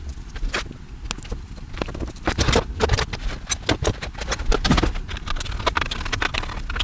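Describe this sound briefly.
Scattered clicks and taps of a screwdriver, small screws and plastic parts being handled while a display board is taken out of a plastic front panel.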